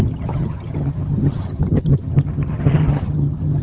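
Wind buffeting the microphone over choppy lake water, with a hooked crappie splashing at the surface beside the boat. The rumble is uneven, with a few brief, sharper splashes and knocks.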